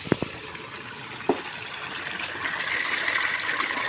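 Water gushing from the end of a metal pipe into a large, part-filled basin, a steady splashing pour that grows louder about halfway through. A few short knocks come near the start.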